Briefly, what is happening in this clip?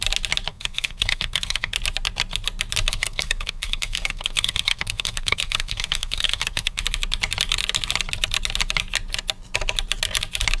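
Steady fast typing on a Geonworks W1-AT keyboard built plateless on a 1.2 mm PCB with vintage three-pin Cherry MX Black linear switches: a dense stream of key clacks with a few brief pauses. The builder finds the sound a bit thin, which he puts down to the 1.2 mm PCB.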